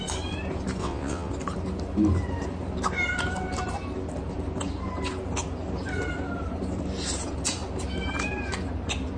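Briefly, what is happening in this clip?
Hand-eating of rice and chicken curry: sharp wet mouth clicks and smacks.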